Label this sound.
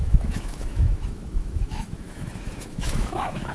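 dog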